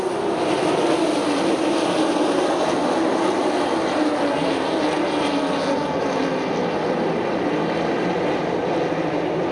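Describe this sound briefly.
Super 6000 class stock race cars with V8 engines running past loud, their engine notes rising and falling as they accelerate and shift.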